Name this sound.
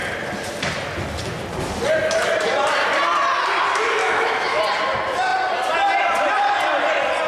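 referee whistle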